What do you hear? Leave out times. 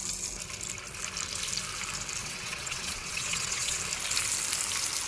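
Flour-coated potato sticks sizzling in hot oil as they are dropped in to deep-fry on medium heat.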